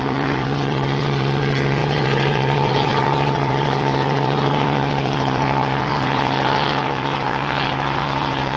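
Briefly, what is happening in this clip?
Robinson R44 Clipper II helicopter lifting off and hover-taxiing, its rotor and six-cylinder Lycoming IO-540 piston engine running at flight power in a steady drone.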